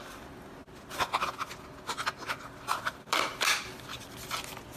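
Sharp plastic clicks and small knocks as a new LG washer drain pump is pushed and snapped into its white plastic housing by hand, the two loudest clicks coming a little past the middle.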